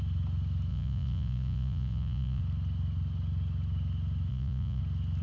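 A car engine idling steadily: an even low rumble with a faint steady high whine above it.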